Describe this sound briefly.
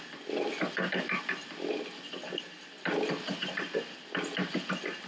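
Ashford Traveler single-treadle spinning wheel running as it is treadled, the drive wheel and flyer turning: a run of irregular short knocks and clicks.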